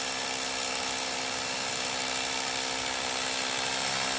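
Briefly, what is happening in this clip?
Corded hammer drill boring into the top of a concrete block wall.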